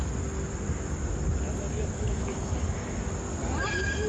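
Insects, crickets or cicadas, chirping in a steady high-pitched chorus, with a brief higher call near the end.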